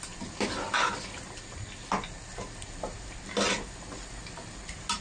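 A spoon stirring rice and gravy in a pressure cooker: short scrapes and knocks of the spoon against the pot, about five of them spread out.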